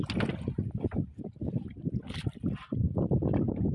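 Bamboo fish trap and basket handled over the side of a wooden boat: a rapid, irregular run of knocks and clatters against the hull, with a brief splash of water about two seconds in.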